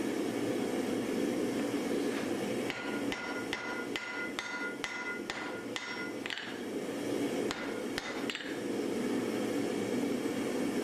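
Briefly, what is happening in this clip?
Hand hammer striking red-hot axe steel on an anvil in runs of quick ringing blows with pauses between.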